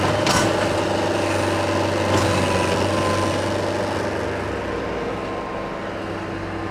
Saint James Lake draining with machines